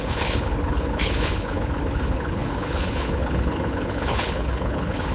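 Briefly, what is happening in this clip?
Dump truck's diesel engine running steadily while its raised bed tips out a load of soil.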